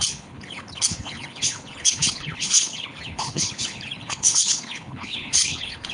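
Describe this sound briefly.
Budgerigar chattering in a fast, continuous stream of high chirps and squawks, with occasional sharp clicks.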